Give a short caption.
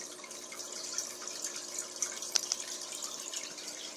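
Water from an aquarium filter splashing and trickling into the tank, over a steady hum.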